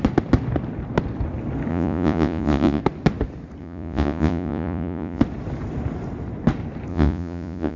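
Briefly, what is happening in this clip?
Aerial fireworks display: many sharp bangs and crackles in quick succession over a continuous low rumble.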